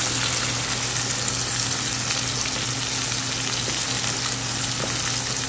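Peppercorn-crusted beef tenderloin steaks frying in oil and melting butter in a metal pan, a steady sizzling hiss with small crackles as a wooden spatula moves the butter around. A low steady hum runs underneath.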